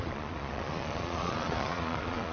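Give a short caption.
A vehicle passing by.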